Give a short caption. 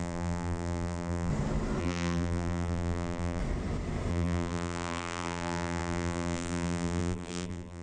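Renault 16 TS driving through town traffic, heard from inside the car: a steady low engine and road rumble. Louder swells from passing traffic come through a few times.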